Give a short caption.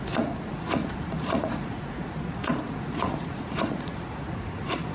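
Cleaver chopping lemongrass stalks on a thick wooden chopping block.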